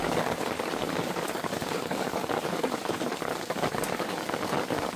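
Hail pelting a fabric camp awning overhead and the meadow around it: a dense, steady patter of many small impacts, with a few sharper individual hits.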